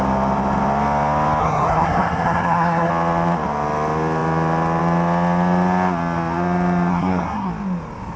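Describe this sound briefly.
Ducati 1199 Panigale's Superquadro V-twin through a Termignoni exhaust, heard from on board: the engine revs up hard through the gears, its pitch rising and dropping back at each upshift.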